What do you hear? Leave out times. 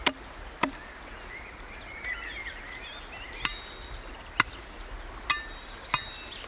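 Serbian chef's knife chopping twigs off a green branch.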